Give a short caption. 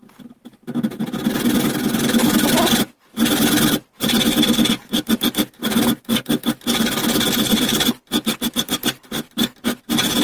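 Flat hand file rasping back and forth across a small steel rear-sight blank clamped in a bench vise, in quick runs of strokes broken by short pauses.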